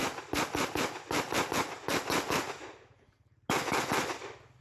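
Pistol shots fired in rapid strings during a timed IPSC Production-division stage, several shots close together, with a pause of under a second about 3 s in before a final quick burst.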